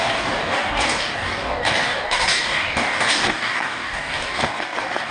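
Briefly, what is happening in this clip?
Airsoft guns firing in an indoor close-quarters game.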